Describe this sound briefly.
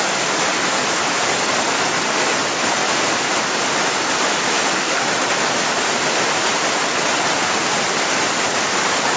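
Whitewater mountain stream rushing over boulders: a loud, steady rush of water.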